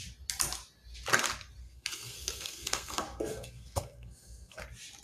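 Plastic Touchfive marker barrels clicking and clattering against one another as a hand sorts through a pile of them, with a longer stretch of rustling in the middle as the markers are swept over cloth.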